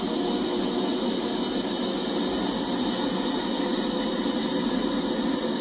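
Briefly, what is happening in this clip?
Steady drone of many held tones with a hiss above it, unchanging throughout: the 'sound of planet Earth', presented as a real recording made by NASA.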